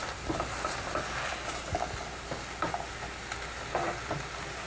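A utensil stirring chickpeas and vegetables in a stainless steel pot, with scattered light clicks and scrapes against the pot over a faint sizzle.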